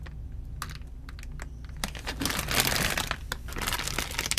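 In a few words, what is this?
plastic packaging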